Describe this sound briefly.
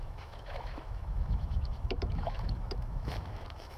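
Wind buffeting the microphone in a heavy, uneven low rumble, with scattered short clicks and crunches from handling and kneeling on the snow.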